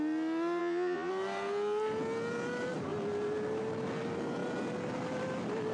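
Kawasaki ZX-25R's 250cc inline-four engine at high revs, heard on board, pulling hard out of a corner: the pitch dips at first, then climbs steadily, drops sharply at an upshift about halfway and again near the end, and climbs again each time. Wind rushes over the microphone, growing with speed.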